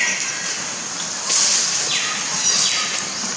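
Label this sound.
bird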